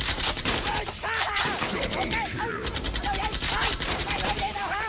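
Rapid automatic gunfire, a near-continuous rattle of many shots a second, with shouting voices over it.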